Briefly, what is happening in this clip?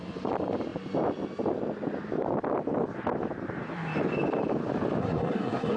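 Race car engine running at steady high revs as an open-wheel single-seater passes on the track.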